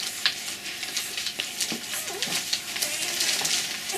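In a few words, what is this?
puppies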